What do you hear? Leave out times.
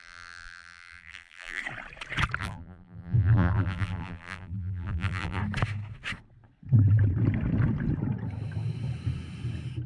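Scuba diver breathing underwater through a regulator: a short hissing inhale.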